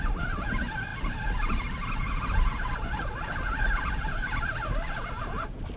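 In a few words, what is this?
animal calls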